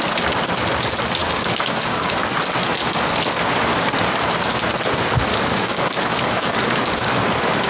kimmeridge bay water dripping down cliff